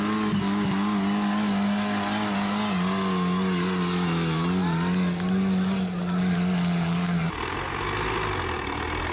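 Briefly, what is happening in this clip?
Engine of a small garden tractor running and revving unevenly, its pitch rising and falling.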